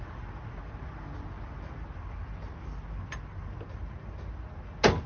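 A bolt on the Nissan Micra K11 engine cracking loose under a long breaker bar: one sharp metallic crack about four and a half seconds in, with a faint click a couple of seconds before it, over a steady low background rumble.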